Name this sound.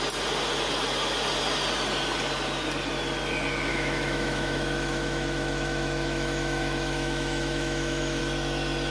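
table saw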